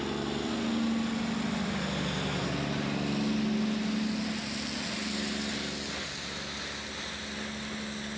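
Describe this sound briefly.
Diesel engine of a tandem-axle dump truck running steadily as it tailgates gravel out of its raised bed.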